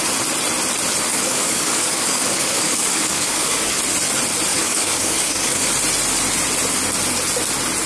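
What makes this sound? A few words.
rain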